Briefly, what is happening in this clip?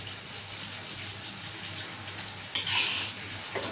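Broth boiling with a steady bubbling hiss in an aluminium pot while a metal ladle stirs in glass noodles and vegetables. Several sharp clinks of the ladle against the pot.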